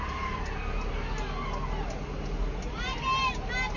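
A vehicle's engine and road noise give a steady low rumble from inside the car cabin. Over it, people's voices call out in long, wavering shouts, loudest about three seconds in.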